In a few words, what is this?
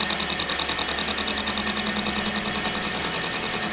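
lathe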